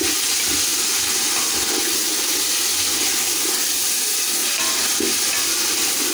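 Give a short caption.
Minced meat (keema) sizzling as it fries and browns in a pot.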